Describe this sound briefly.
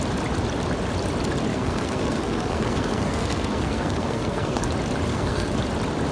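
Shallow creek water running steadily over stones and through a small sluice box set in the current, with a few faint clicks.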